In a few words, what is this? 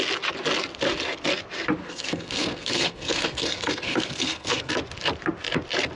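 knife chopping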